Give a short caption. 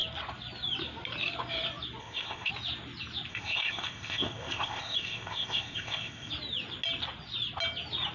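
Chickens clucking in a steady chatter of short, high, falling calls, with a few sharp clinks of a metal spoon against a ceramic plate.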